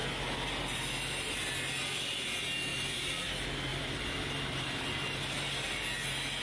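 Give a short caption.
Loud, steady rough machinery noise with a constant low electrical hum underneath, unchanging and without breaks.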